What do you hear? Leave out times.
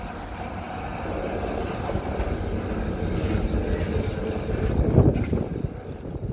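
Covered hopper freight cars rolling slowly past at close range: steel wheels running over the rails with a steady rumble and irregular clunks.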